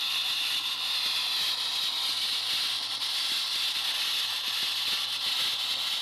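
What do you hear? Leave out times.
Wet abrasive blasting nozzle spraying a pressurised water-and-sand mix, at about 90 psi, against a steel car body panel to strip paint and rust: a steady, loud hiss.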